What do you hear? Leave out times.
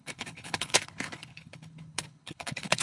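Scissors snipping repeatedly through thin cardboard press-on nail packaging, many short quick cuts mixed with the rustle and crinkle of the card packs being handled. The scissors are damaged but still cutting.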